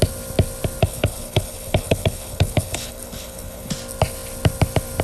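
Stylus tip tapping and clicking on a tablet's glass screen during handwriting: a string of faint, irregular clicks, three or four a second, with a pause of about a second past the middle, over a low steady hum.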